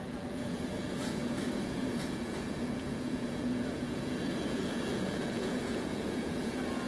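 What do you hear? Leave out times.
Double-deck passenger coaches of a departing train rolling past on the rails, a steady rumble of wheels and running gear that slowly grows louder as the train picks up speed, with a steady hum and a few faint clicks.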